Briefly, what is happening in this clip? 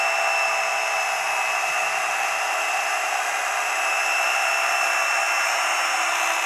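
Electric fillet knife running steadily as its blades cut a catfish fillet away from the skin.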